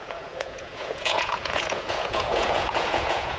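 Dry twigs snapping and dead conifer branches scraping against clothing and gear as someone pushes through dense forest undergrowth, a run of crackling starting about half a second in and easing off near the end.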